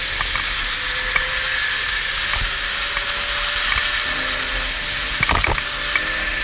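Electric go-kart running at speed on an indoor concrete track, heard from a camera on the kart: a steady motor whine over loud rolling noise, with a short cluster of knocks about five and a half seconds in.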